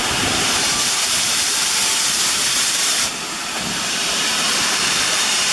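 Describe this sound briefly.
Steam locomotive whistle.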